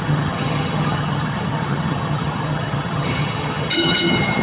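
Streetcar No. 6119 running with a steady low rumble. About three and a half seconds in, its gong rings twice in quick succession, and the second stroke rings on for about a second.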